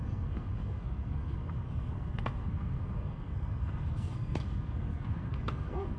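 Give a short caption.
Tennis balls struck by racquets and bouncing on a hard court.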